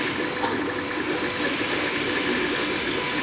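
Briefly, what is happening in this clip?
MakerBot 3D printer printing: its stepper motors whir in a rapid run of short tones that keep changing pitch as the extruder head moves back and forth, over a steady hum from the printer's fans.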